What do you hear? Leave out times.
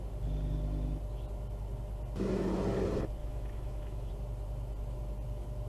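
Steady low hum and rumble of live-stream audio from the loading camera feeds.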